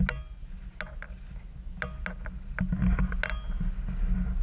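Sharp metallic clinks with a short ring, several at irregular spacing about a second apart, from gear on a person moving over snow. A low wind rumble on the microphone runs under them.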